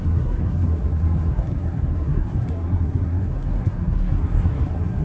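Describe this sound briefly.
Car driving along a street, heard from inside the cabin: a steady low rumble of engine and tyres.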